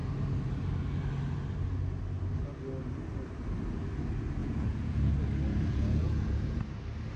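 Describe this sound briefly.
Engine and road noise of an open-sided shuttle vehicle driving, with motorbikes and cars passing in main-road traffic, which is relatively loud.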